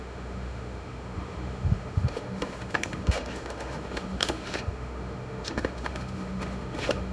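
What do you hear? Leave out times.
Packaging being handled: scattered rustles and sharp clicks of cardboard, paper and a cable.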